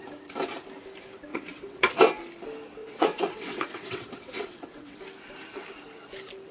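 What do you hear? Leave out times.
Wooden stick stirring and mashing cooked leaves and paste in a clay pot: irregular knocks and scrapes of wood against the pot.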